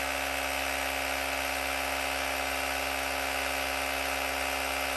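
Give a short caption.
AUTOOMMO cordless tire inflator's small electric compressor running with a steady, even buzz, pumping air into a flat front motorcycle tire as the pressure climbs.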